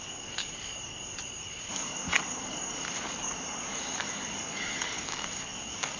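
Crickets chirring steadily and faintly, with a few soft footsteps on grass.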